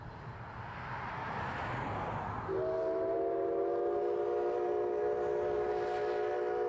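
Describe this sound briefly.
Everett Railroad No. 11, a 2-8-0 steam locomotive, blowing its chime steam whistle in four blasts (long, long, short, long), the grade-crossing signal, as it comes up and passes. Before the whistle, the locomotive's running noise grows as it approaches.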